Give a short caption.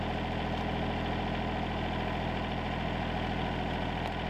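Kubota L3901 compact tractor's three-cylinder diesel engine idling steadily.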